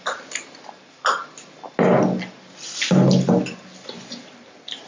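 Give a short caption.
Water drunk from glasses close to the microphone: gulps and swallows of water, with small wet mouth clicks and glass taps between.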